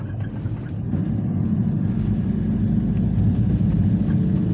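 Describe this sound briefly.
Engine and road noise of a moving vehicle heard inside its cabin: a continuous low drone.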